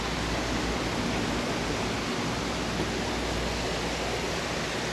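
Steady, even hiss of background noise with no distinct sounds, apart from a faint tick about three seconds in.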